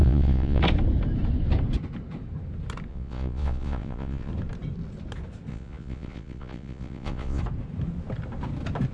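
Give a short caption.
Sailboat pitching through rough sea: a low rumble of waves against the hull, heard from behind a spray-covered cockpit window, with scattered sharp taps of spray and drops.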